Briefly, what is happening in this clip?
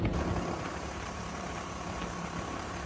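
GatorTail surface-drive mud motor, powered by a Briggs & Stratton Vanguard EFI 40 V-twin engine, running steadily at speed as the boat crosses open water, with a rush of wind and water over it.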